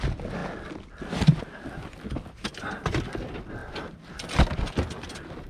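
Irregular knocks and splashes from a hooked muskie being played at the surface beside the boat, over a low rumble.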